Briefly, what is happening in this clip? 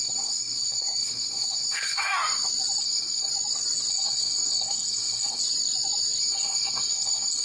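Steady high-pitched drone of insects in the woodland.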